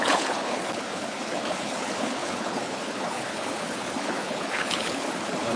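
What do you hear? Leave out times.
Shallow rocky stream running steadily, with a few splashes as hands work in the water around a cast net, three of them standing out.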